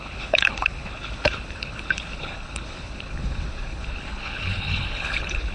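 Seawater sloshing and lapping against a waterproof action camera held at the surface, with a few sharp splashes about half a second in, then a steady low wash of water.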